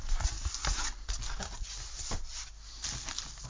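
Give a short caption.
Cardboard box being pulled open by hand: flaps tearing and scraping.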